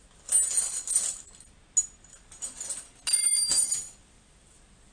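Fabric bicycle saddle bags and their straps being handled and pulled apart: two loud rasping rustles, about half a second in and about three seconds in, the second the loudest, with smaller rustles and clicks between.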